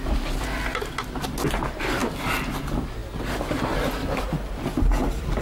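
Cavers scrambling over rock: irregular scrapes, scuffs and knocks of boots and hands on the cave wall, with clothing rustle and a dull thump about four and a half seconds in.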